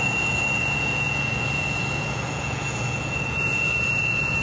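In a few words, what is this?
combine harvester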